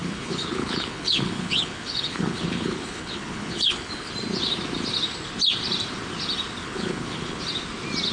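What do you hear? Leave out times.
Small birds chirping and calling.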